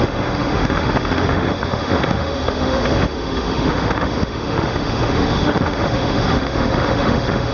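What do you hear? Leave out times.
Motorcycle engine running steadily at road speed, mixed with heavy wind rush on the bike-mounted camera's microphone.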